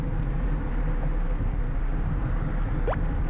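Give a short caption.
Road traffic and wind noise picked up by a camera on a moving bicycle, steady and loud. It is cut into several clips.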